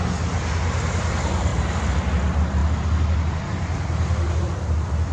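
Rotax 582 two-stroke engine of a Loehle 5151 Mustang ultralight replica running steadily in flight, a continuous drone with a low hum.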